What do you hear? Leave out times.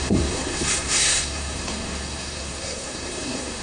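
Outdoor ambience with a steady, pulsing insect-like trill over a low hum.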